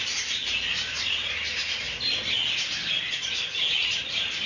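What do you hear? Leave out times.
A flock of budgerigars chattering and warbling without pause, a dense, steady stream of high chirps.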